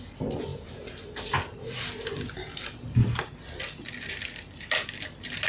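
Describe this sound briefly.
Hands crumbling and stirring dry broken rice vermicelli in a plastic bowl: a quick run of small crackles and clicks with rustling.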